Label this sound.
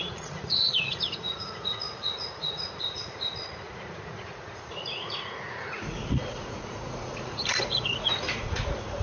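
toy blaster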